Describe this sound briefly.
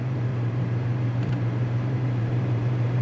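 A steady low hum with a rushing noise above it, growing slowly louder.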